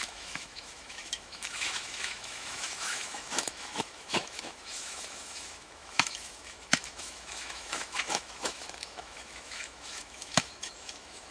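Small metal hand shovel digging into loose forest soil: repeated scrapes and scoops, with scattered sharp clicks of the blade and soil tipped into a plastic bucket.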